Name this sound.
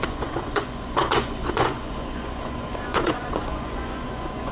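juicer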